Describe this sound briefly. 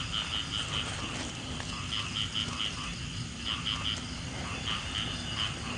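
Frogs calling in the night forest.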